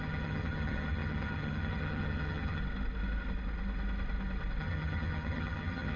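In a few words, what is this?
motorcycle engine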